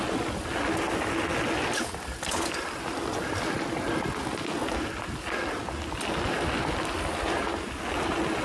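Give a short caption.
Specialized Stumpjumper mountain bike rolling fast over a dirt singletrack.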